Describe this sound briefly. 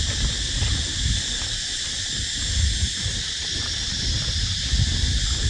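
Chorus of cicadas buzzing in a steady, high-pitched drone.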